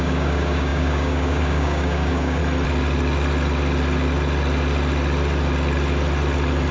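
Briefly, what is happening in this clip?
John Deere compact utility tractor's diesel engine running at a steady, constant speed while the tractor is driven slowly, heard close up from the front of the tractor.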